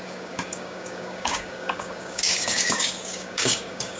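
Sliding-blade paper trimmer cutting a strip off a cardstock panel: a few light plastic clicks, then a brief scrape of the blade through the card about two and a half seconds in, and a sharper click near the end.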